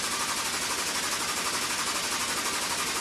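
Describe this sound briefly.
Hydraulic pump driving a ram that presses a locomotive boiler flue onto a swaging plug.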